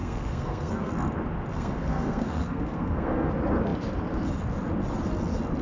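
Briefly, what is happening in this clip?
Wind buffeting the microphone outdoors: a steady, loud low rumble.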